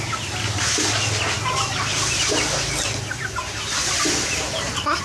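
Young chickens clucking softly and sporadically while feeding, with a sharper, louder call near the end.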